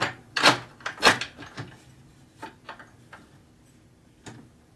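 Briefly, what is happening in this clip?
Hand-tool work on metal parts: scattered clinks and knocks.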